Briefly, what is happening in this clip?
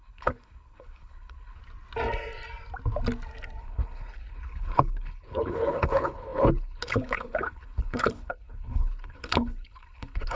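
Seawater lapping and splashing against a camera held half-submerged at the surface.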